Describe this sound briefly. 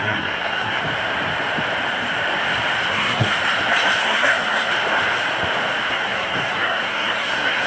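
Passenger train running along the track, heard from an open coach doorway: steady rolling noise of steel wheels on rails with a constant high-pitched ring, and irregular low knocks as the wheels pass over rail joints.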